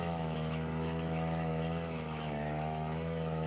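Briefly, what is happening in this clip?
Backpack brush cutter's small engine running continuously, its pitch wavering up and down as the blade cuts through grass mixed with woody stems and vines.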